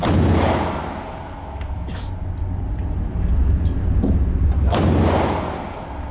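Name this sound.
pistol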